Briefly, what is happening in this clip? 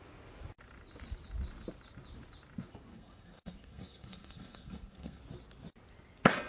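Meat cleaver chopping raw eel on a wooden chopping board.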